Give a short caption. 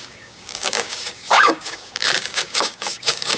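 A knife cutting a watermelon on a wooden table, in separate short bursts of crunching, cracking and scraping with pauses between.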